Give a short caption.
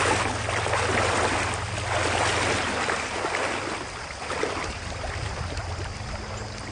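Shallow river flowing over a stony riffle.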